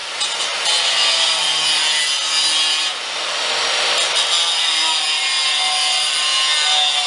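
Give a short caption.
Electric angle grinder with a Sait aluminum cutting disc cutting through 1/8-inch aluminum skid plate.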